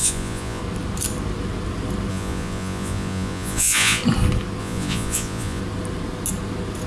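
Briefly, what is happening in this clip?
Scattered small metal clicks and clinks of needle-nose pliers and a screwdriver working a laptop screen hinge.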